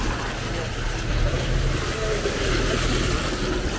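Aquabus passenger ferry's engine running under way with a steady low hum.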